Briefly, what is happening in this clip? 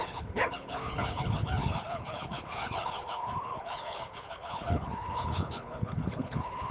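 Geese honking, several calls overlapping.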